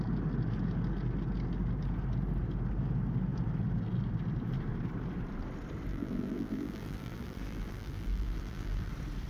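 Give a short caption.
Automatic tunnel car wash heard from inside the car: water spray and rotating brushes beating on the body and windscreen.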